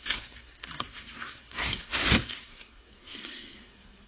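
Rustling and crunching of forest litter and twigs, a run of sharp crackles that is loudest about two seconds in and dies down after about three seconds.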